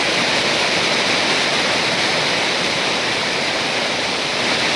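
Waterfall swollen by heavy rain, pouring over rock ledges: a steady, even rush of falling water.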